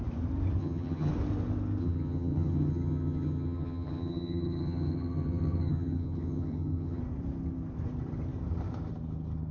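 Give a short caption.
An Alexander Dennis Enviro200 single-deck bus's turbocharger screaming as the bus accelerates, heard from inside the cabin.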